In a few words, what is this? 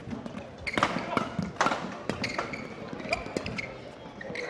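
badminton rally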